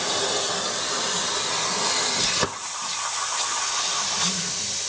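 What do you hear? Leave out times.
Hypertherm Powermax85 plasma cutter on a CNC table cutting thin sheet steel: the plasma arc hisses loudly and steadily.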